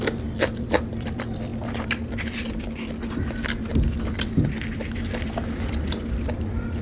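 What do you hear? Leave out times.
Close-miked eating of puri (deep-fried bread) dipped in curry.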